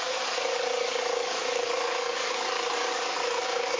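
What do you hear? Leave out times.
Jigsaw with a coarse wood-cutting blade cross-cutting 2-inch-thick plywood.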